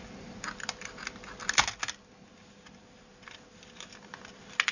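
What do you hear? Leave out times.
Irregular small clicks, snaps and light taps of a Sony DSC-W830 compact camera's metal and plastic casing parts being pried apart and handled, with a faint steady hum underneath.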